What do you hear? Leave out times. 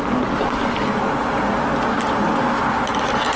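A person eating quietly with a fork.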